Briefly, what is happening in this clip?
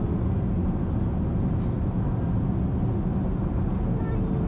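Steady cabin noise inside a Boeing 747-400 in flight: a loud, even rumble of engines and airflow, heaviest in the low end. Faint passenger voices lie underneath.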